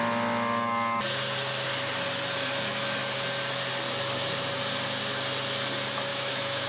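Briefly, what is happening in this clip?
Electric disc sander with a 240-grit disc running and rubbing across a row of end-grain wood samples held in a sliding jig. The motor hums steadily.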